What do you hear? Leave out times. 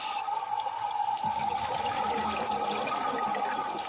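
Underwater ambience recorded by a diving camera: a steady watery rush with a constant mid-pitched hum, starting abruptly just after a short click.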